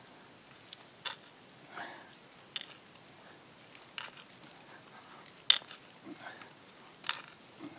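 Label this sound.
hand tool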